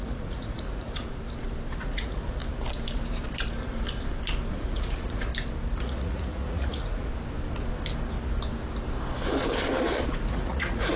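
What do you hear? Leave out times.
Close-miked chewing and small wet mouth clicks of someone eating fried rice and noodles, over a low steady hum.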